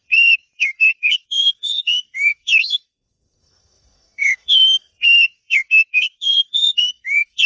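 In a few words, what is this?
magpie-robin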